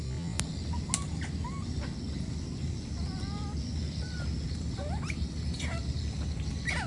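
Scattered short, high squeaking calls from a small animal, some rising and some falling in pitch, over a steady low rumble.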